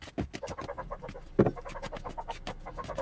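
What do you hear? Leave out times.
A table knife clicking and scraping against a mixing bowl as water is stirred into flour, salt and yeast for bread dough.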